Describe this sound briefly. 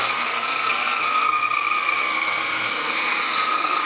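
Band saw running and cutting through a thick wooden leg blank along a curved line: a loud, steady machine whine with high tones that shift as the wood is fed, dipping briefly several times.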